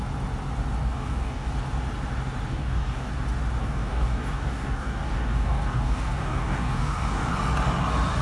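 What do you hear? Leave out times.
Steady low rumble inside a Toyota car's cabin while it waits at a traffic light: the engine idling, with road traffic outside.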